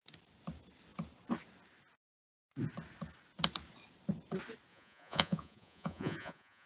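Scattered clicks and taps of a computer keyboard and mouse, in two spells with a short pause between. The sound cuts in and out sharply, as a video call's noise gate opens and shuts.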